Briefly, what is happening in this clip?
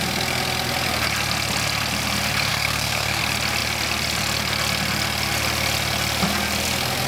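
Allis-Chalmers I40 backhoe loader's four-cylinder gas engine running steadily near idle, its note shifting a few times as the loader bucket is worked up and down.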